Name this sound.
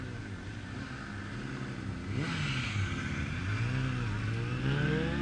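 motorcycle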